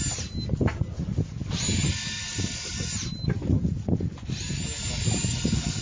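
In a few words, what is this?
fishing reel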